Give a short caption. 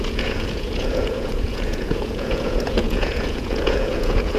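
Mountain bike tyres rolling over a loose gravel dirt track, a steady crackling crunch dotted with small clicks and rattles from the bike.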